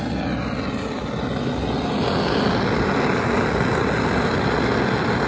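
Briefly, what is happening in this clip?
Gas torch flame burning steadily with a loud rushing noise as it melts scraps of gold into a bead.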